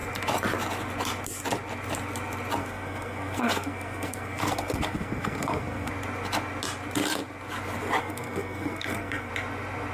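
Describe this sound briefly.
Irregular clicks, taps and scrapes of a screwdriver prying a siliconed-in solar panel out of a plastic solar post-light cap, the silicone holding it tight, over a steady low hum.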